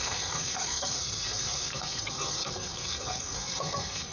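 Diced onions sizzling in oil in a pot as they are sweated, with a steady hiss. A wooden spoon stirs them and knocks against the pot a few times.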